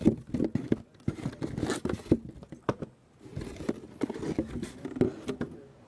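Cardboard boxes being handled against a cardboard shipping case: irregular scrapes, rustles and knocks as the boxes are slid out and set down.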